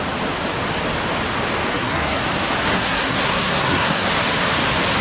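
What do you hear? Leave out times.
Steady rushing of a multi-tiered waterfall, the Kuang Si Falls cascades pouring over rock ledges into a pool.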